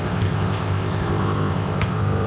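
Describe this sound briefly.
A steady low mechanical hum at an even pitch, as of a motor running.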